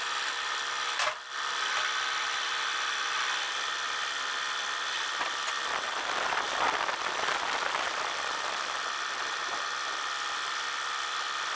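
Case IH loader tractor's engine running steadily with a high whine. There is a sharp clank about a second in, and a rougher, louder rush from about five to eight seconds in as the loader lifts the fuel tank on its chains.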